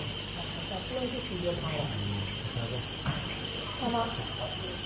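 Steady chorus of forest insects, crickets or cicadas, shrilling without a break as several constant high-pitched tones layered together.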